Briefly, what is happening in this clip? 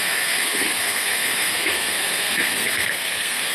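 Small waterfall rushing steadily over rocks.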